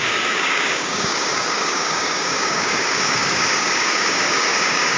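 Heavy rain pouring down steadily, a loud, even hiss of a downpour.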